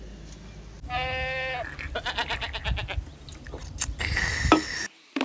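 A high voice holds one long, bleat-like note, then quick pulsing laughter follows, with a burst of noise about four seconds in: people whooping and laughing in high spirits.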